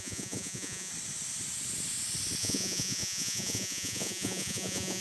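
A steady high hiss, as of gas escaping under pressure, that grows louder about two seconds in, over a busy low clatter of knocks.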